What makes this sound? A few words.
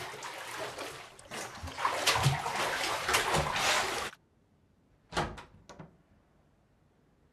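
bathwater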